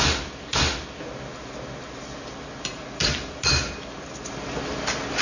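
Chef's knife chopping garlic on a wooden cutting board, the blade knocking on the wood. There are four sharp knocks, then a run of lighter, quicker taps near the end.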